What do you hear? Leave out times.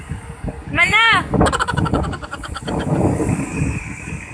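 Surf washing up a sandy beach, with wind rumbling on the microphone.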